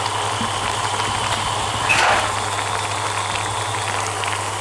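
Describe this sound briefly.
Thick stew sauce bubbling and sizzling in a wok as it simmers and reduces.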